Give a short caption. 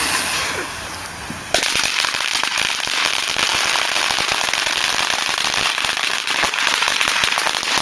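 Firecrackers going off inside a burning barbecue grill. A couple of single pops and a hiss come first.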